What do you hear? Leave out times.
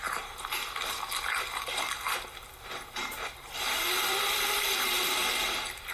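A person chewing a mouthful of Cap'n Crunch cereal close to the microphone, with loud, irregular crisp crunches.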